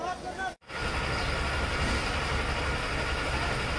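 Voices briefly. Then, after a sudden cut, a fire engine's diesel engine runs steadily and loudly with a deep, even rumble.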